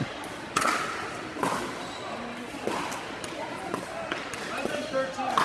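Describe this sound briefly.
Irregular sharp pops of pickleball paddles hitting hard plastic balls, echoing in a large indoor hall, with people talking in the background.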